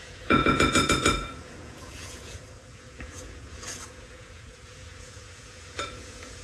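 A quick run of ringing taps on a glass mixing bowl, lasting about a second, as utensils are knocked against it to shake lard off. One softer knock follows near the end.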